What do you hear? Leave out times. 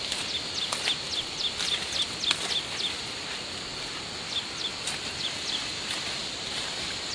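Countryside ambience: repeated rapid chirping trills over a steady high drone, with a few sharp clicks.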